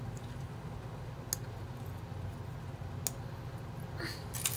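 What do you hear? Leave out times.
Small plastic building bricks clicking and clattering as they are picked up, handled and pressed together, in scattered irregular clicks over a steady low hum.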